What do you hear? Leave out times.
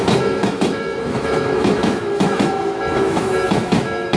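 Japanese level-crossing alarm ringing in a steady, rapid repeating clang. An Odakyu electric train passes over the crossing.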